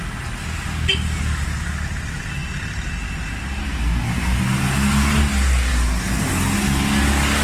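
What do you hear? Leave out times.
Classic cars driving past.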